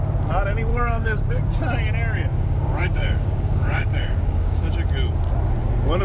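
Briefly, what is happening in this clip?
Steady engine and road drone of a C3 Corvette cruising at highway speed, heard from inside the cabin.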